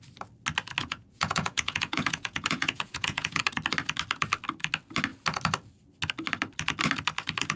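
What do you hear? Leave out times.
Fast, continuous touch-typing on a compact mechanical keyboard with Zealio V2 67g tactile switches, lubed with 205g0 and fitted with TX 0.125 films, under GMK ASCII doubleshot ABS keycaps.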